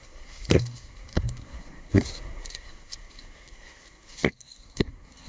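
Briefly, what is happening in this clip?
Climbing hardware on a harness, carabiners and cams, jangling and clinking as the climber shuffles along a granite crack, with scuffs against the rock.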